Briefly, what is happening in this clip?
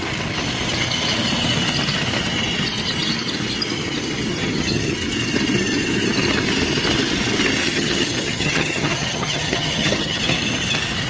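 Battery-powered toy train running along its track: a steady whirring of its small motor and gears.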